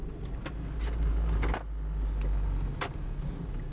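Toyota Corolla's engine and road noise heard from inside the cabin while driving, a steady low rumble. A few brief knocks or clicks sound over it, the loudest about one and a half seconds in.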